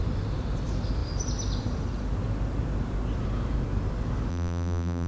Avenue des Cordeliers, La Rochelle, France - P@ysage Sonore - Landscape - La Rochelle COVID Parking Cité administrative La Rochelle bell tower 8h
small traffic on Monday morning
8 am bell at 2'17 with tractor mower.....
4 x DPA 4022 dans 2 x CINELA COSI & rycote ORTF . Mix 2000 AETA . edirol R4pro
Nouvelle-Aquitaine, France métropolitaine, France, 27 April 2020, 07:57